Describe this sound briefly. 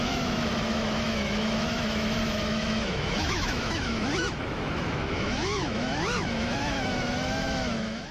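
FPV freestyle quadcopter's motors and propellers whining, recorded from the quad's onboard camera.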